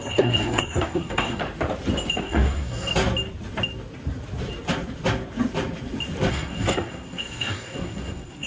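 Nigerian Dwarf goats eating feed from plastic bowls, a busy run of many short clicks and knocks as they eat.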